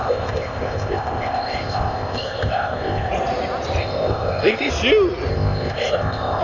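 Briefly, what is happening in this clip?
Basketball game in a large gym: the ball bouncing on the hardwood court amid the echoing chatter of players and spectators, with a few short sneaker squeaks.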